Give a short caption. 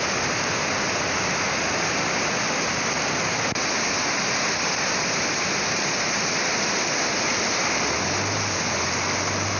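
Kennebec River in flood, rushing water making a loud, steady hiss.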